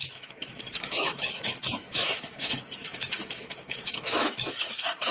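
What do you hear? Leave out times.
Noodles being slurped and chewed noisily with chopsticks in close-up.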